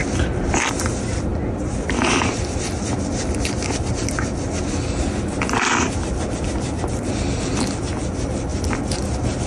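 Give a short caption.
Bristle brushes scrubbing a small dog's wet, shampoo-lathered fur, a soft rubbing.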